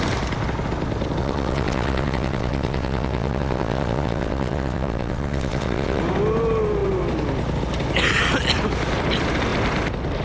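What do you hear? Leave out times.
Steady wind rush and buffeting in flight under a paramotor, with the engine running underneath.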